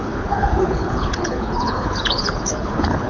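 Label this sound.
bird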